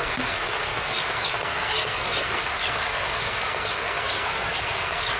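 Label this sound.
chicken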